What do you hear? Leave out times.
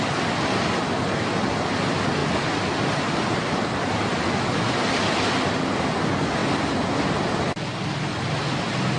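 Steady rushing of white water tumbling over rocks in a small stream cascade, an even, unbroken roar of water.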